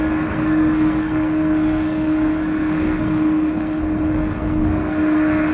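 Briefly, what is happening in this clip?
Boeing 777's twin jet engines at taxi power.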